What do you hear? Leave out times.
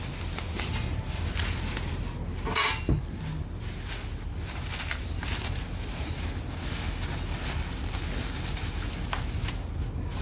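Cutlery being sorted into stainless steel utensil holders, with scattered clinks and rattles.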